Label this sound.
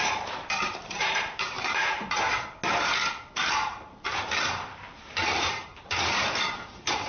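hand tamper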